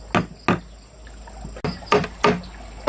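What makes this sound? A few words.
wood chopping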